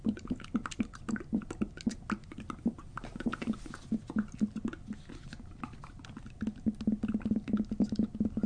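Close-miked ASMR mouth sounds and inaudible whispering: a dense run of quick wet clicks and soft scratchy taps, getting faster and more regular in the last couple of seconds.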